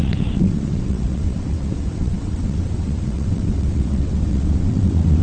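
Cessna 152 Aerobat light aircraft heard from afar as a steady low rumble.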